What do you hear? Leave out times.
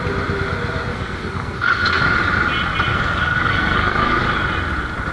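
Bajaj Pulsar NS motorcycle's single-cylinder engine running as the bike rides along a street.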